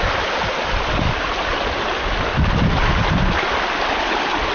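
Small snowmelt stream running over rocks: a steady rush of water. Wind buffets the microphone with low rumbling gusts about two and a half seconds in and again near the end.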